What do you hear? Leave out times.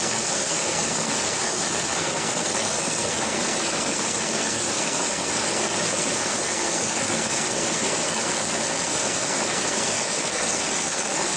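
Heavy rain falling, a steady even hiss that does not let up.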